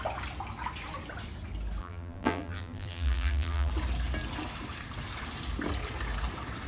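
Tap water running into a sink while something is rinsed by hand, with one sharp knock about two and a half seconds in; the water runs louder after it.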